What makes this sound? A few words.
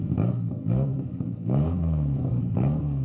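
car exhaust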